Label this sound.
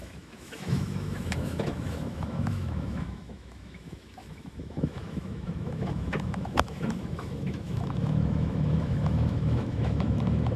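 boat motor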